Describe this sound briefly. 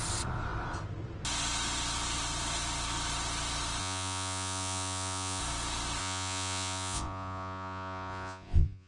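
Airbrush spraying black paint at about 20 PSI with a steady hiss that stops and restarts a few times as the trigger is let off, over the steady hum of its air compressor.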